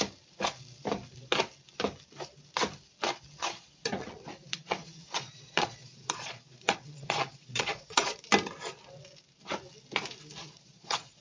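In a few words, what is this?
spoon stirring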